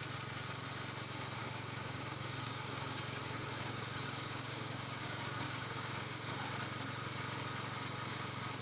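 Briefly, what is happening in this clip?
Motor-driven fish meat grinder running steadily with a constant engine-like drone while fish is fed through and pushed out as minced strands.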